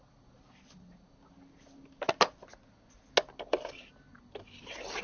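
Paper trimmer with a scoring blade being worked on cardstock: a few sharp plastic clicks from the blade carriage and track, the loudest about two seconds in. Near the end comes a rising scraping slide of the cardstock across the trimmer.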